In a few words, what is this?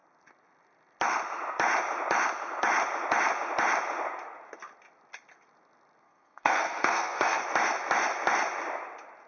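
gunshots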